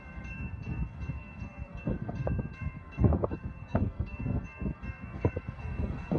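Railroad grade-crossing warning bell ringing steadily, about three strikes a second, over low rumbling and irregular thumps that get heavier from about halfway.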